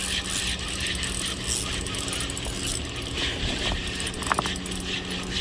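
Spinning fishing reel cranked steadily by its handle, its gears whirring with a fine ratchet-like clicking as line is wound in.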